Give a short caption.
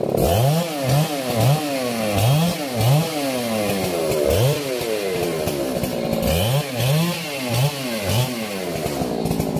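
Husqvarna 3120 XP two-stroke chainsaw cutting into a large tree trunk. Its engine note drops and thickens under load during the cuts.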